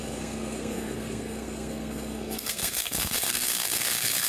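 A steady hum, then, about halfway in, an electric welding arc strikes and crackles loudly and steadily with spatter as a steel disc is welded onto the end of a steel shaft.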